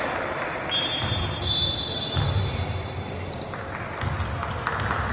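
Basketball game in a gym: a ball bouncing on the hardwood court several times, with thin high-pitched tones coming and going over the hall noise.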